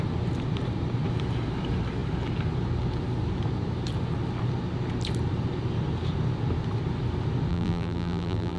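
A person chewing and biting soft food, with a few sharp mouth clicks and smacks, over a steady low hum.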